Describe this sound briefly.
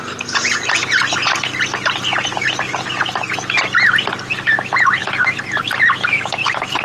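Birds chirping over a pasture, mixed with clicks and knocks from a hand-operated polyethylene pipe butt-fusion machine being worked on a pipe joint.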